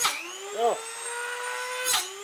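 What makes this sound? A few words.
rotary tool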